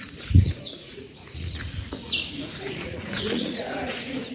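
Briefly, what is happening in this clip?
Small birds chirping repeatedly in short, quickly falling notes over a low outdoor background.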